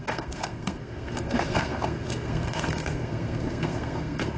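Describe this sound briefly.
Irregular small clicks and rustling of plastic and cardboard as a plastic packaging fastener holding a toy to its box is picked at and worked loose, with a few sharper clicks standing out.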